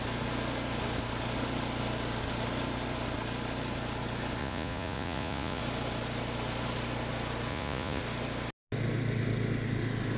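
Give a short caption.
Snow blower's small engine running steadily while clearing snow.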